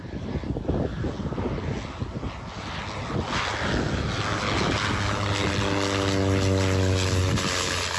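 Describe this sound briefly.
Light propeller aeroplane flying low past.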